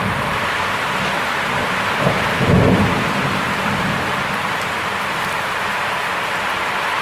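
Steady rain hissing, with a clap of thunder a little over two seconds in that swells into a brief low rumble and fades within about two seconds.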